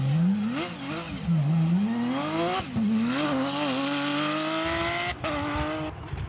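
Porsche 911 rally car's flat-six engine revving hard as it slides through a loose-surface corner and accelerates away. The pitch climbs through the gears with quick drops at each upshift, then the engine note stops abruptly about six seconds in.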